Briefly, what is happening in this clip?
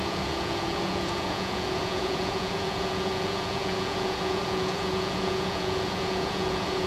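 Cockpit noise of a Cessna Citation Latitude's twin turbofans and airflow, steady on final approach.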